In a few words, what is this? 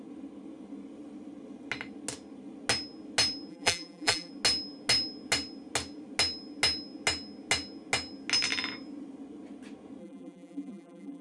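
hammer on anvil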